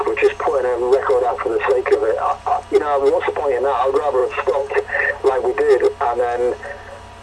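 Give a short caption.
Speech only: a man talking on and on with short pauses, his voice thin and narrow in range as over a phone or internet call line.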